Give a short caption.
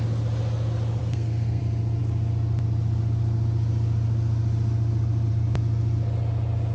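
Ski boat's engine running with a steady low drone.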